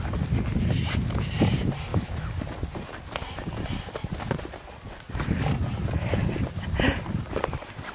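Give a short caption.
Horse moving on grass close to the microphone.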